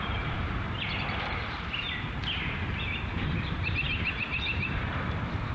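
Birds chirping and calling, with a quick trill of about eight short notes a little past the middle, over a steady low rumble.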